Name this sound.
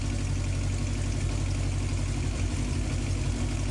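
car engine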